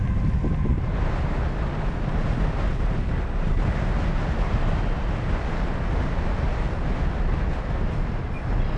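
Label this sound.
wind noise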